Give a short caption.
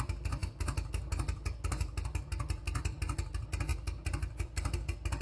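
A 1991 Harley-Davidson Electra Glide's 1340 cc Evolution V-twin idling with its uneven beat.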